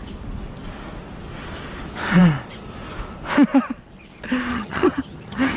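A man's short wordless exclamations, about six 'ooh'-like cries each falling in pitch, the first and loudest about two seconds in, uttered while playing a hooked fish on a rod.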